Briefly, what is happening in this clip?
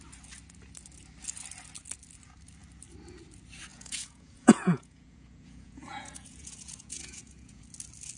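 Cast net rustling and dragging as it is gathered and arranged by hand.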